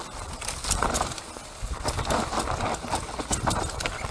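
Mountain bike riding fast down a rough dirt singletrack: tyres rumbling over the ground while the frame, chain and components rattle and knock in quick, irregular clicks.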